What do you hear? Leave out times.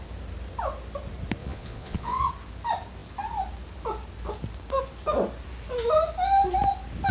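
Chihuahua whimpering over and over in short, high whines that bend up and down in pitch.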